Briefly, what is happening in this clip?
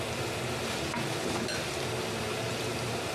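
Diced onion and red chili sizzling in oil in a nonstick frying pan, stirred with a wooden spatula that clicks and scrapes against the pan.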